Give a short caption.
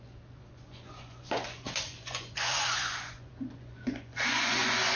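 Cordless electric screwdriver running on a screw in a ventilator's metal side panel.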